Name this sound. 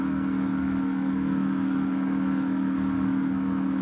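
tank engine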